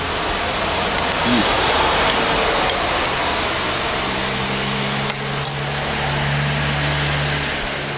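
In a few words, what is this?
traffic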